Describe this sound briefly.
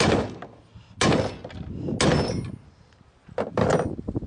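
Hammer blows on a drive shaft universal joint, driving the old cross back through the yoke to push a bearing cap out.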